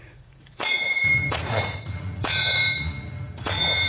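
Glock 17 9mm pistol fired four times, about a second apart, starting just under a second in. Each shot is followed by the steady ring of an AR-500 steel target being hit.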